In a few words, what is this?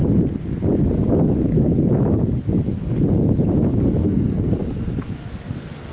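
wind noise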